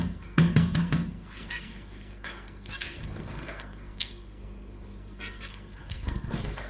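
Hard-boiled egg being cracked and peeled by hand over a bowl: eggshell crackling and clicking in short, irregular bursts, with brief high chirps in the background.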